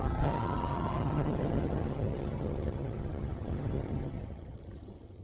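Ocean surf and wind rushing, with a few brief high pitched tones about half a second in, fading out to silence over the last couple of seconds.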